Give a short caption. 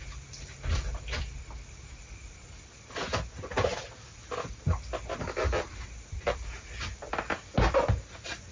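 Plastic tubs and a shoebox tray being handled: scattered light knocks, scrapes and rustles.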